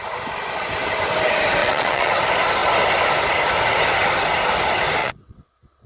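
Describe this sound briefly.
Container freight train hauled by a Siemens Vectron electric locomotive passing close by.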